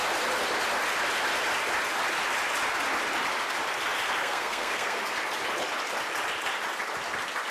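Audience applauding: many people clapping together, holding steady and then easing off near the end.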